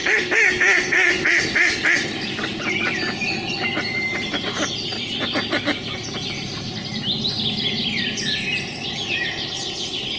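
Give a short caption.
A decoy hen duck quacking, calling to bring in a drake. First come four spaced quacks.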